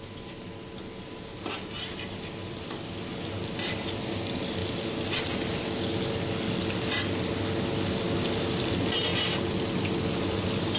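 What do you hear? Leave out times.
Thick onion slices sizzling on a hot griddle plate as they char to give a dark stock its colour, growing slowly louder. A knife scrapes and taps on the metal plate a few times as the slices are turned.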